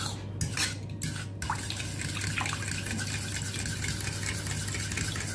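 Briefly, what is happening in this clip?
Metal fork whisking a thin sauce of cream, sour cream and water in a stainless steel bowl.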